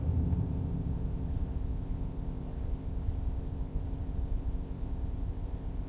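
Jeep Grand Cherokee Trackhawk's supercharged 6.2-litre V8 running steadily, heard as an even low rumble inside the cabin.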